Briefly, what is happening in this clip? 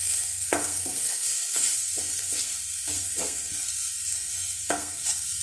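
Eggs sizzling in hot oil in a nonstick frying pan while being scrambled with a spatula.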